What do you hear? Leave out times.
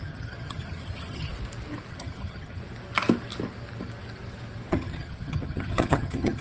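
Hands working clear slime and its plastic packaging.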